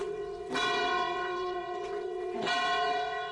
regular repetition of the hour bell
soundmap international: social ambiences/ listen to the people in & outdoor topographic field recordings
castello